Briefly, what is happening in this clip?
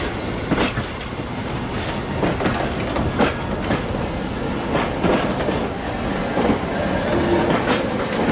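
Steam locomotive FS 625 and its train of old carriages rolling slowly through yard points, wheels clicking irregularly over rail joints and switches, with a few brief squeals.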